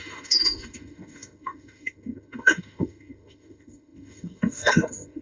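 Classroom movement noises: a short high squeak near the start, a click about two and a half seconds in, and a loud sharp knock about four and a half seconds in as a student gets up from a classroom desk and chair.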